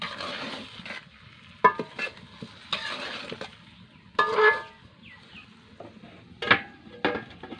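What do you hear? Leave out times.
A steel ladle stirring and scraping around an aluminium karahi of boiling sugar syrup and hog plums, making repeated clinks and scrapes over the bubbling of the syrup.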